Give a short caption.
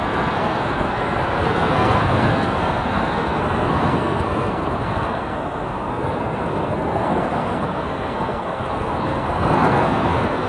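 Steady wind and road noise from a small motorcycle under way, with wind rushing over the microphone and the engine and tyres running underneath.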